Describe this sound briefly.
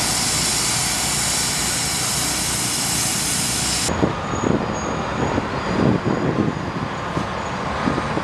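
Heavy construction machinery and truck traffic in a string of short clips that change abruptly from one to the next: a motor grader working the roadbed, a concrete pour beside a mixer truck, and dump trucks at an asphalt paver.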